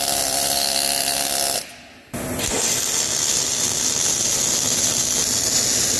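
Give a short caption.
Wire-feed (MIG) welding arc crackling and sputtering on steel, in several separate runs that start and stop abruptly.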